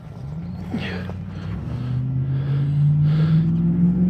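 A vehicle's engine hum growing steadily louder and rising slowly in pitch, as of a vehicle approaching, with a brief faint higher sound about a second in.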